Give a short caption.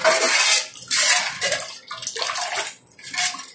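Liquid poured in repeated splashes from a steel vessel into a large aluminium pot of thin curry, with light clinks of metal on metal.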